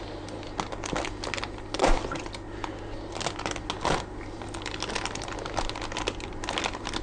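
Plastic fish shipping bag crinkling as it is handled and cut open below its metal clip with a utility knife. Two sharp clicks stand out: the louder one a little under two seconds in, the second about two seconds later.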